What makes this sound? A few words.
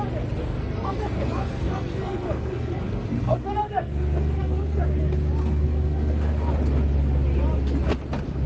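diesel engine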